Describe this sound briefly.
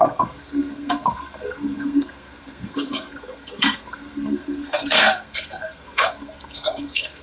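Scattered clicks and knocks of hand tools and parts being handled and set down on a concrete floor.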